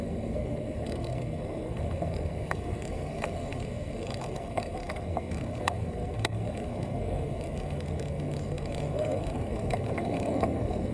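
Steady wind and road rumble on the microphone of a bicycle-mounted camera riding through city traffic. A few sharp clicks and rattles from the bike come in the middle.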